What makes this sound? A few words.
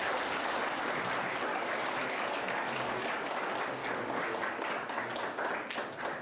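applause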